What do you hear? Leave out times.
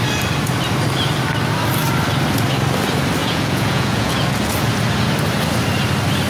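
Steady outdoor ambient noise with a low rumble, with a few faint short high chirps scattered through it.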